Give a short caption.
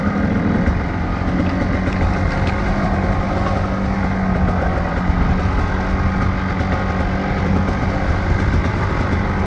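Dirt bike engine running on a trail ride, its note rising and falling with the throttle.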